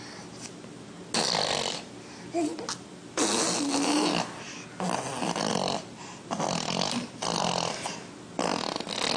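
A toddler blowing breathy raspberries through the lips, fingers at the mouth, in about six puffs of half a second to a second each.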